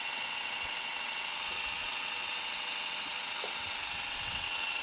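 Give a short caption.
24V cordless pressure washer running continuously: its small electric pump gives a steady whine under the hiss of the water jet spraying onto a dirty tile.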